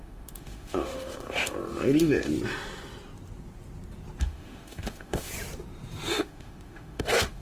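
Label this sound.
plastic wrap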